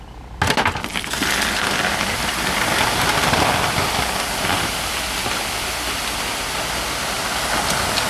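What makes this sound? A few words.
pouring water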